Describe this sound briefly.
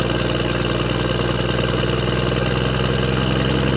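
A motor vehicle engine running at low revs.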